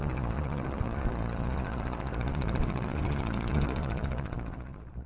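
Boat engine running steadily under way, with a fast even pulse, over rushing wind and water. It fades out about five seconds in.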